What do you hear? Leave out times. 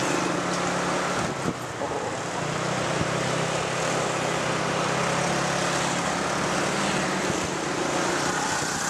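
Motorbike engine running steadily while riding through town traffic, under a constant rush of wind and road noise.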